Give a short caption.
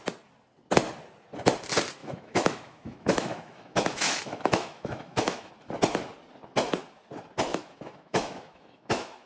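Fireworks.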